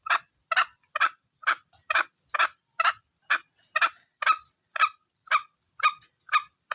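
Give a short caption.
Green junglefowl calls used as a hunting lure.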